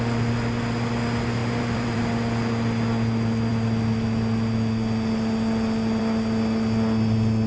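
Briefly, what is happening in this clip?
Motor and propeller of a styrofoam RC plane running at a steady pitch, heard from a camera mounted on the plane.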